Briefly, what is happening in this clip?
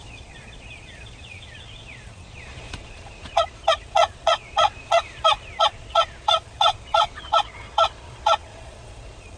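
Turkey yelping.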